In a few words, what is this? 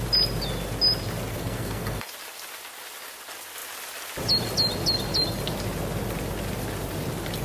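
waterfall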